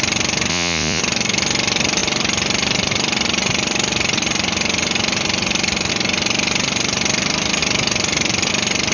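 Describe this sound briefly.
Small inboard engine of a wooden outrigger fishing boat running steadily under way, with an even steady hiss over it.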